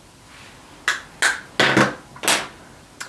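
A quick, irregular series of sharp clicks, starting about a second in, the last one faint near the end, after a near-silent start.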